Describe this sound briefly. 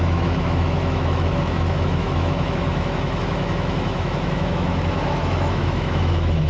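Farm tractor engine running steadily, heard from the driver's seat.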